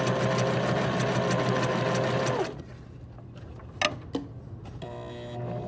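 Electric sewing machine stitching a seam through fabric, a rapid even needle rhythm over the motor's whine, stopping abruptly about two and a half seconds in. A couple of sharp clicks follow, then a faint steady hum near the end.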